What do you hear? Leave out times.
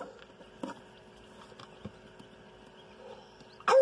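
Steady hum of a circulated-air egg incubator's fan, with a few soft clicks.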